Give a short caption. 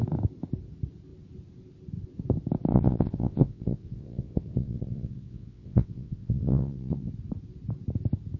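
Irregular muffled low thumps and rumbling with scattered sharp clicks, the handling noise of a hand-held camera microphone moving about in a tight space.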